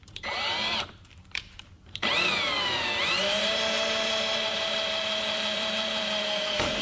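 Cordless drill running: a short burst that speeds up, then a longer run that speeds up, dips and holds a steady whine for about four seconds before stopping abruptly. The bit is drilling into the fibreglass rudder bottom fairing.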